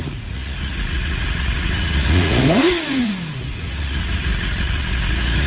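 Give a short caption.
2016 BMW S1000RR inline-four sportbike engine, fitted with a carbon-fibre exhaust, idling steadily.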